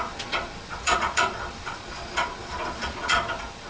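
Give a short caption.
Irregular light clicks and taps of small mounting parts being handled by hand as CPU standoffs and a bracket are fitted onto a passive PC heatsink, about a dozen clicks spread unevenly.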